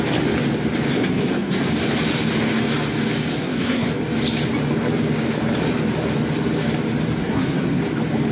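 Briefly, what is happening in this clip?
Black shower cap being handled, with its fabric rustling and the strap's buttons clicking as it is tightened and pulled on, over a steady hum.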